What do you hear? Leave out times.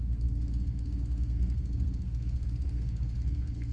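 Boat engine running steadily, a low rumble with a faint hum.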